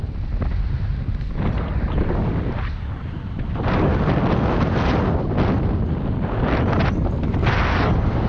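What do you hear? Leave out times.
Loud wind buffeting the camera microphone in paraglider flight: a dense, low rumble of rushing air that surges and eases.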